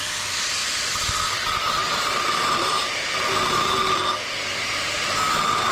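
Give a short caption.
Angle grinder with a new cutting disc cutting through the steel shell of a refrigerator compressor.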